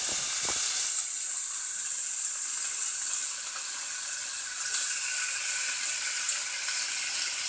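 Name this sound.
frying food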